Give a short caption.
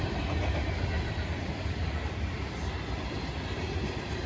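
Freight train's covered hopper cars rolling past, their steel wheels on the rails giving a steady low rumble.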